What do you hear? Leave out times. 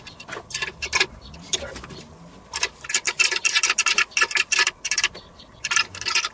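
Irregular metallic clicks and ticks of a small hand tool and screws being worked on the handle fittings of a ceramic mini kamado grill.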